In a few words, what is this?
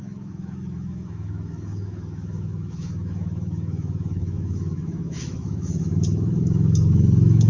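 motor vehicle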